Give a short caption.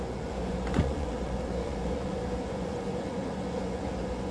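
A steady low electrical or fan hum of room tone.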